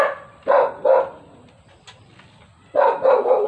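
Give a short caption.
A dog barking in repeated bouts of short, loud barks.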